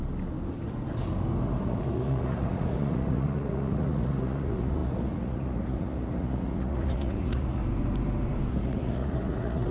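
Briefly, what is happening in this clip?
Iveco Urbanway 18 articulated city bus idling at a stop, heard from behind.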